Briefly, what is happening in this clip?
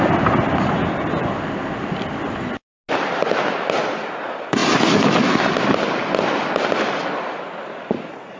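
Bursts of 6-inch canister firework shells: several sharp bangs with a dense spread of smaller pops and crackle between them.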